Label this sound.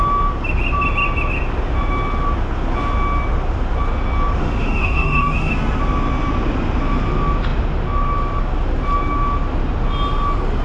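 bus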